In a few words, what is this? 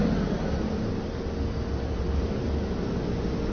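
forklift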